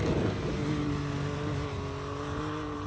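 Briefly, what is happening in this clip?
Can-Am Maverick X3 XRS side-by-side's engine revving up and down over and over as it is driven hard through snow and over jumps.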